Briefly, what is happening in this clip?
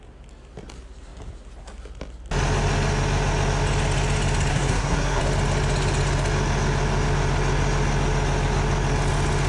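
Footsteps on snow.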